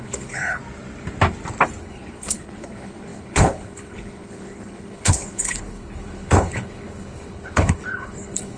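A long, heavy knife chopping through a big catla fish into a wooden stump block: about seven sharp chops at uneven intervals of a second or so, some followed by smaller knocks.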